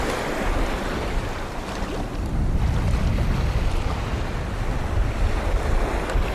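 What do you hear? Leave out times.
Small surf waves washing and breaking in shallow water.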